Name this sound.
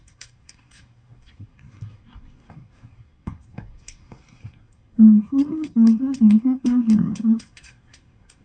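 makeup brush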